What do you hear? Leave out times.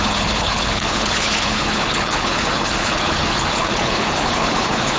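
School bus's rear-mounted International T444E 7.3-litre turbo diesel idling steadily, heard from inside the passenger cabin as a low hum under a steady hiss.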